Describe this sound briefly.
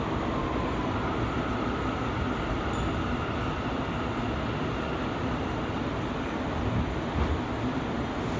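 Bombardier R179 subway car with IGBT-VVVF AC propulsion running between stations, heard from inside the car.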